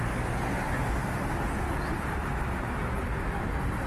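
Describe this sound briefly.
Steady city road traffic.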